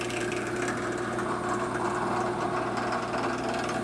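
Drill press running steadily, a steady motor hum, while a No. 21 drill bores a blind hole in a steel shotgun barrel in a series of pecks.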